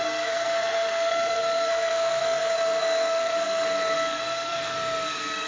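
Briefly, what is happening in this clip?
Corded electric drill running at steady speed as it bores a hole into a block of hard wood, a steady motor whine.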